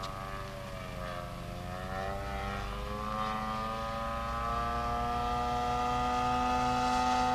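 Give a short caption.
Engine and propeller of a large radio-controlled Extra 330SC aerobatic model plane flying a low knife-edge pass.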